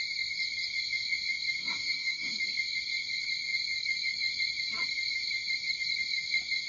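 A steady, unbroken high-pitched insect trill, like a cricket calling, with a second higher tone above it. A few faint, short, lower sounds come about one and a half and four and a half seconds in.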